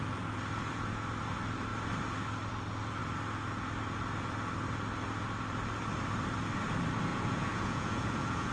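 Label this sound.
motorcycle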